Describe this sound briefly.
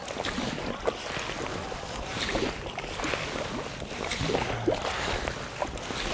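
Kayak paddle strokes and water splashing and lapping on a river, with light wind on the microphone and scattered small splashes.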